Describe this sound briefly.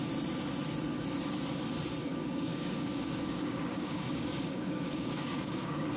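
Airbrush spraying acrylic paint.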